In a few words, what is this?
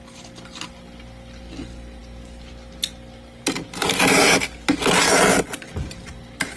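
frost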